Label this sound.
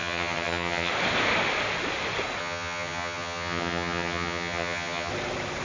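water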